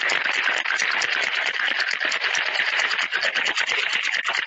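Ice rattling inside a two-piece metal cocktail shaker (tin on tin) shaken hard in a fast, even rhythm, chilling and diluting a daiquiri.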